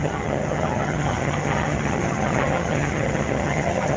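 Indistinct chatter of people talking nearby over a steady outdoor city hum.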